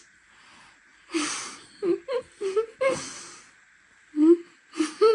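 A person's voice making short, breathy sounds and murmurs a syllable or two at a time rather than clear words, with two longer breathy exhalations about one and two and a half seconds in.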